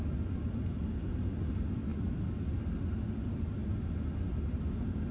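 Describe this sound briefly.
Steady low cabin roar of an Airbus A380-861 climbing after takeoff, its four Engine Alliance GP7200 engines at climb power together with airflow over the fuselage, heard inside the cabin.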